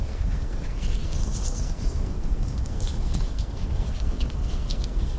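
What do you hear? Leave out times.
Hands rubbing and scratching close to a microphone: many quick, light crackling scratches over a steady low rumble.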